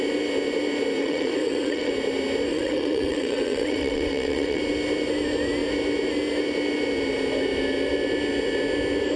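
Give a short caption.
1/14-scale Lesu ET30H RC hydraulic excavator running as it digs: a steady whine from its hydraulic pump and drive.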